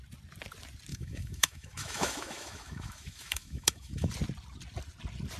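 Machete blade chopping and scraping at dry ground, with a few sharp clicks about one and a half, three and three and a half seconds in, over low rumbling noise.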